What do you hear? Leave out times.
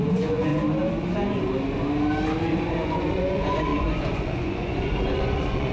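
Xtrapolis electric suburban train accelerating away from a station, heard from inside the front carriage.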